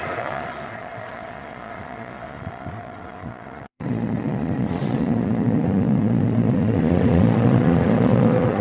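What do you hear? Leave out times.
NJ Transit double-deck commuter train passing close by.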